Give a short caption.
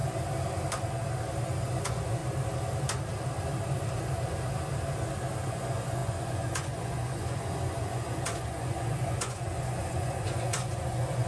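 Sabudana vadas deep-frying in a large kadhai of oil, a steady sizzle over a constant low rumble. Sharp metal clicks come now and then as the slotted steel ladle knocks against the pan.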